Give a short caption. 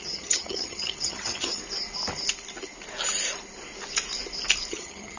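A person chewing a mouthful of rice and curry eaten by hand, with scattered soft wet mouth clicks and smacks.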